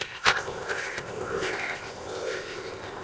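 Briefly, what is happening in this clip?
Skateboard wheels rolling on concrete and asphalt, with sharp clacks of the board popping, flipping and landing.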